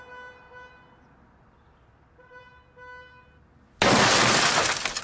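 A car horn sounds twice, each blast about a second long, then about four seconds in comes a sudden, loud crash: a burst of noise with crackling that lasts over a second.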